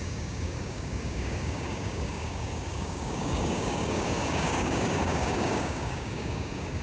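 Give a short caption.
Ocean surf breaking and washing up a sandy beach in slow surges of rushing foam.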